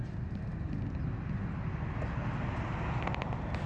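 Steady low rumble of an idling vehicle engine, heard from inside the vehicle, with road noise from passing traffic swelling near the end and a few light clicks.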